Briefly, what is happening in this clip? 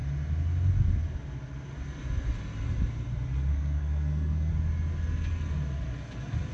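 Jeep Wrangler's engine crawling over rock at low revs.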